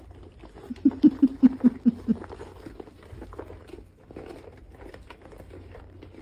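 A deer eating horse treats out of a hand-held cup, with faint rustling and crunching. A quick run of about nine loud, low knocks comes between a half and two and a half seconds in.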